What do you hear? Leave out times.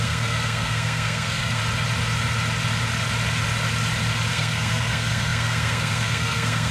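John Deere combine harvester running under load while harvesting, a steady engine drone with a high whine over it, growing slowly louder.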